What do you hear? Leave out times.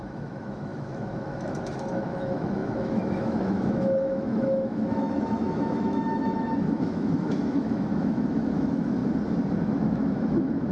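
Articulated tram running along its rails.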